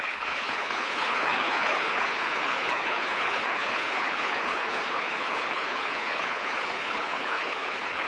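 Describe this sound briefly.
Audience applauding.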